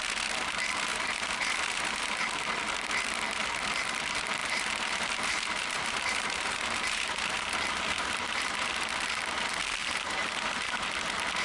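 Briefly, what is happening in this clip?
Steady rushing noise of a bicycle being ridden through a long tunnel: tyres on the pavement and air moving past the microphone, unchanging throughout.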